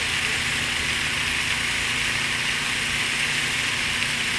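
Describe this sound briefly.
Large park fountain running, its water jets falling into the pool as a steady rushing hiss, with a faint steady low hum beneath.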